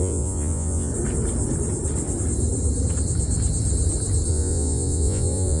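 A steady low rumble with a continuous high, pulsing buzz of insects over it.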